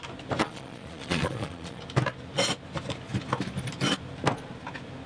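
Scattered knocks, clicks and clatter as a plywood drawer box and bar clamps are handled on a wooden workbench, over a low steady hum.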